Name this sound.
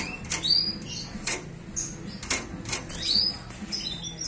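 canary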